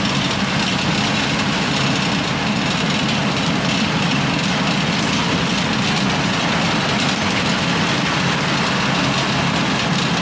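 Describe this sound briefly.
Routemaster double-decker bus under way, heard from the upper deck: the diesel engine's steady low drone mixed with road and body noise.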